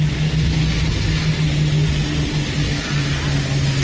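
A fountain's tall water jet spraying and splashing onto paving, a steady hiss, over the low hum of a vehicle engine that rises in pitch near the end as it speeds up.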